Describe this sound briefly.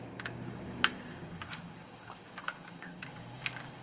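Light, irregular clicks and taps from a 1:18 diecast model car being handled, fingers working at it to switch on its scanner light.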